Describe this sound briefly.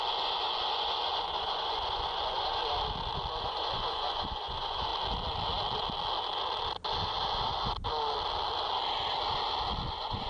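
FM static hiss from a handheld radio's speaker, its squelch open on the SO-50 amateur satellite's downlink.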